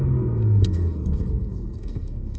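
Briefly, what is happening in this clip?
BMW engine running and being revved from the accelerator pedal.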